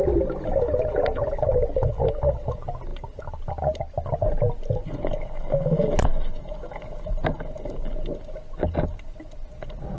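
Underwater sound through a diver's camera: muffled water movement and low rumble with a wavering hum, broken by a few sharp clicks or knocks, the loudest about five and a half seconds in.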